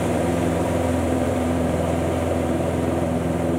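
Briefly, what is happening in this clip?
Van's RV-8 light aircraft's piston engine and propeller running steadily in flight, starting abruptly a moment in, with small shifts in pitch as power and airspeed change.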